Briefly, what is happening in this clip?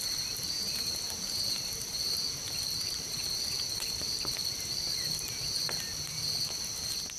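Campfire burned down to glowing embers and small flames, giving scattered sharp crackles and pops over a steady, high-pitched chorus of night insects chirping in an even pulse.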